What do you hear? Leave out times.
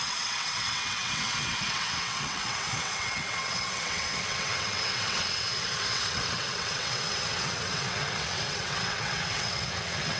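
Twin Rolls-Royce Spey turbofans of a Blackburn Buccaneer S.2 running steadily as the jet taxis: continuous jet noise with high whines that shift in pitch now and then.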